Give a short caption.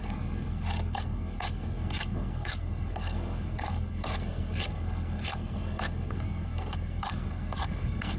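A hard shard scraping and chipping caked, dried mud and rust off an old metal telescope tube.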